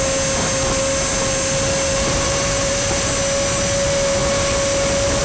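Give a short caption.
RC plane's motor and propeller running at high revs, heard from a phone mounted on the plane, with heavy wind noise on the microphone.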